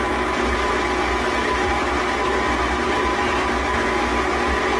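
Electric stand mixer running steadily at a raised speed with a constant hum, its beater whipping mashed potatoes in the bowl.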